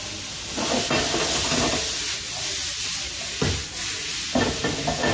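Onions and mushrooms sautéing in olive oil in a small skillet, sizzling as they are stirred and tossed with a utensil. The sizzle grows louder about half a second in, and there are a few sharp knocks and scrapes of the utensil against the pan.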